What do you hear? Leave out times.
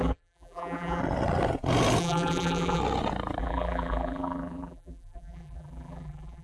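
Tiger roaring.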